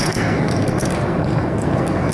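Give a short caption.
Poker chips clicking against one another as a player fingers and shuffles a stack, in irregular clusters of light clicks.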